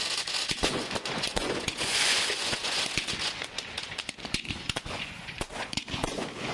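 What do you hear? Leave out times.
Funke Kometenbomben 2 38 mm bomb tube (Goldcracker White) firing a series of shots.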